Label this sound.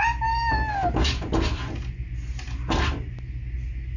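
cat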